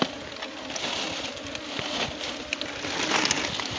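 Honeybee swarm clustered on a stick, a soft hiss of wings with a faint low hum. Small clicks and crackles of dry leaves are scattered through it.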